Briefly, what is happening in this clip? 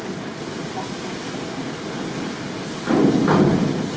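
Steady hum of an indoor pool hall.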